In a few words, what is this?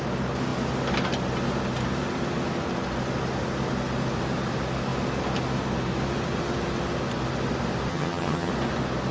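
backhoe loader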